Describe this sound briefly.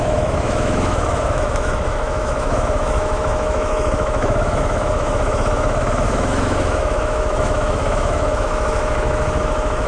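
2016 KTM 690 Enduro R's big single-cylinder four-stroke engine running steadily on the move, revs changing little, heard from the rider's helmet camera with wind rushing over the microphone.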